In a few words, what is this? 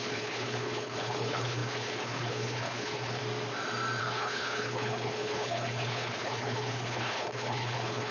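train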